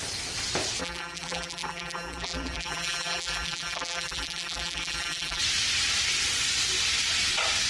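Cubed ribeye steak going into a pan of hot butter. The frying sizzle swells to a steady hiss about two and a half seconds in as the meat hits the pan. A few short clinks and knocks come from the plate, utensils and pan.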